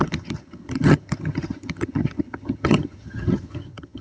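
Handling noise from a handheld camera being carried through a room: irregular knocks, clicks and rustles, the sharpest about a second in and again near three seconds in.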